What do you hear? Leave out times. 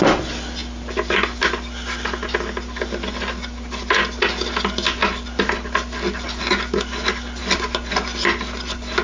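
Scattered clicks, taps and scrapes of a Black & Decker router being handled and put back together: the plastic base plate and metal motor housing turned and knocked against each other and the bench, with a few sharper knocks. A steady low hum runs underneath.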